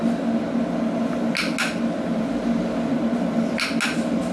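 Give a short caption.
Sharp clicks of handheld kinetic-energy (self-powered) wireless switches being pressed and released, each press sending a signal to the dimmer. The clicks come singly and in pairs.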